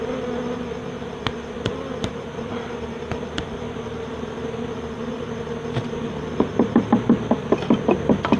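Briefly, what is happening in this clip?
Wasps buzzing steadily around their comb in a wooden hive box.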